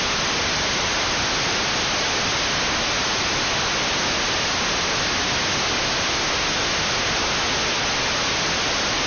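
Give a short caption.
Loud, steady static hiss from an analog FPV video receiver with no signal: nothing is coming in from the quad's video transmitter. The hiss is even and unbroken.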